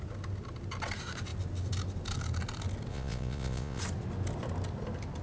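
Scissors cutting heavy hot-press watercolour paper: faint scratchy snips, a few clearer near the end, over a low steady hum.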